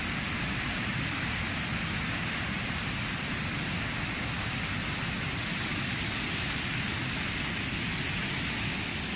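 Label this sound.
floodwater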